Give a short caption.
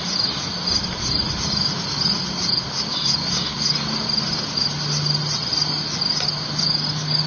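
Steady chorus of crickets and other insects, a high, evenly pulsing trill that runs on without a break.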